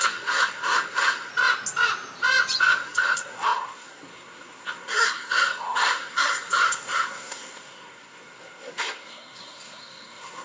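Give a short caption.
Common raven calling in runs of quick, repeated croaking calls.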